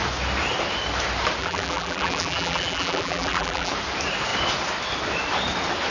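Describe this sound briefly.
Outdoor ambience: a steady hiss with birds chirping over and over, and scattered faint clicks.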